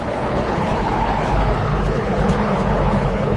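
Steady outdoor city background through an open balcony door: a continuous low rumble of distant traffic.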